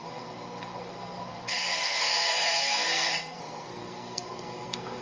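Hand-held angle grinder running at speed, with a loud spell of grinding on steel in the middle lasting about a second and a half. The piece is being ground down to an angle.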